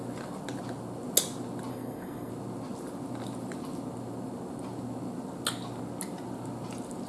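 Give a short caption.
A person eating garlic-butter pasta from a fork.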